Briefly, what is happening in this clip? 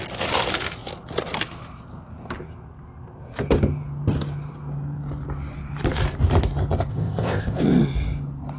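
Rustling, crackling and knocking of a camera being handled and set down against fabric, in irregular bursts with a few sharp knocks.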